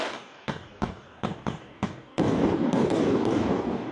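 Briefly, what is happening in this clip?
A 100-shot consumer fireworks cake firing.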